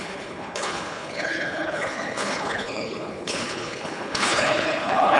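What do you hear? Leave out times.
Badminton rally: rackets striking the shuttlecock in sharp repeated cracks, with players' shoes squeaking and thudding on the court mat.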